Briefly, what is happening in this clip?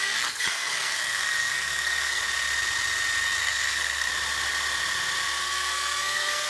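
Electric drill running steadily with a steady whine as it drills out a rivet holding a stroller's plastic folding-handle hinge.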